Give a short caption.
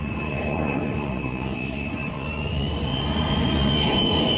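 RAAF F-35A Lightning II's single F135 afterburning turbofan growing louder as the jet approaches, a high whine riding over the rumble.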